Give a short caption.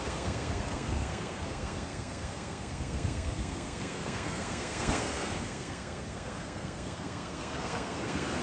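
Rough sea surf: waves breaking over rocks and washing up the shore in a continuous rushing wash, swelling louder as bigger waves break. The sea is running high and agitated at high tide.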